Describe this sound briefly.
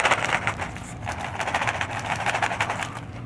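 Plastic googly eyes rattling inside a clear plastic box as it is shaken.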